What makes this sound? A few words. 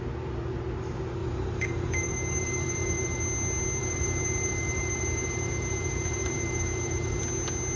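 multimeter beep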